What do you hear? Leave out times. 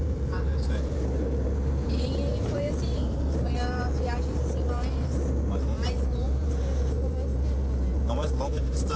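Steady low road and engine drone inside a moving van's cabin, with people talking over it throughout.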